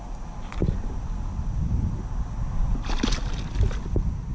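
A released sheepshead splashes back into the water about three seconds in, over a low steady rumble of water moving against the kayak. A few short knocks from handling come before and after the splash.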